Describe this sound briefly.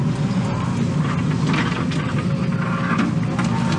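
Case excavator's diesel engine running steadily under digging load, heard from inside the cab, with a steady whine over it. Irregular clanks and scrapes come as the bucket digs through dirt and rocks.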